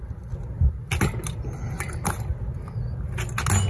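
BMX bike hopped on its rear wheel along a concrete curb: a string of sharp knocks and metallic rattles as the rear tyre lands and the bike's parts shake, with the loudest knock near the end.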